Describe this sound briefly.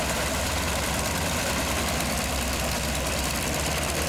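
Three Pratt & Whitney R-1340 Wasp nine-cylinder radial engines of a Junkers Ju 52/3m running steadily at idle, propellers turning.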